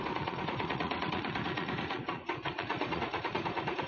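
Heavy machinery running with a fast, even rattle, many strokes a second.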